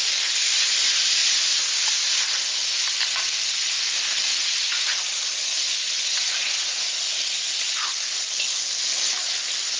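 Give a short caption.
Sliced beef sizzling steadily in a hot cast-iron wok as it is stirred with a wooden spoon.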